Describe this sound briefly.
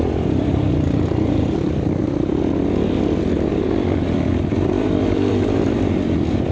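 Racing ATV engine running hard and steadily at speed, recorded on board, with a rough, noisy rumble and no let-up.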